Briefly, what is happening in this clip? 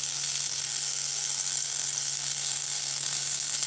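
MIG welding arc from a Bug-O CW5 automatic circle-welding carriage laying a circle weld on steel plate, crackling and buzzing steadily without a break, over a steady low hum.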